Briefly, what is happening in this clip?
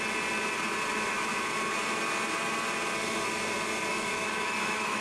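Kenwood Chef stand mixer running, its beater creaming butter, sugar and egg in a plastic bowl.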